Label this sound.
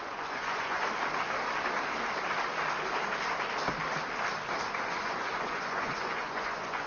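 applause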